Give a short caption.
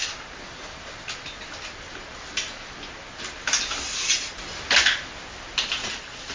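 Metal clicks, clanks and knocks of a folding bicycle repair stand being set up: the legs are spread, the post raised and the clamp head adjusted by hand.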